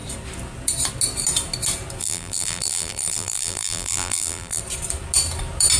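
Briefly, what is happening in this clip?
A metal spoon scraping and tapping against a ceramic plate as ground spice paste is scraped off it into a wok.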